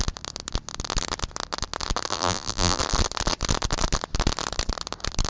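A pack of crackling firework eggs (telur dino pratek) going off at once on the ground: a dense, rapid, irregular run of sharp snaps and pops.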